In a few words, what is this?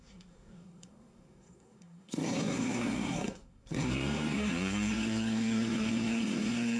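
model engine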